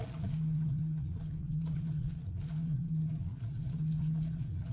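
A steady low hum, swelling and fading at an even pace about once a second.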